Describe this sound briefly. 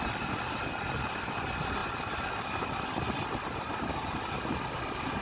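Motorcycle engine running steadily while riding, heard from the rider's seat under a steady rush of wind and road noise.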